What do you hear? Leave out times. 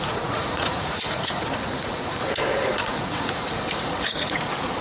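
People eating seafood from a hotpot: slurping and chewing, with many scattered small clicks from shells and metal bowls.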